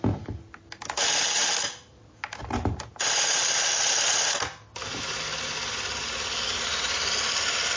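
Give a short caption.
Agfa Movexoom Super 8 cine camera being operated: a string of clicks from its switches and controls, and its motor running in several stretches.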